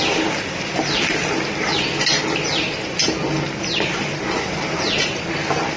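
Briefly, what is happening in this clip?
Wooden spatula stirring a thick ground gravy paste frying in butter and oil in a nonstick pan, with a few sharp knocks of the spatula on the pan.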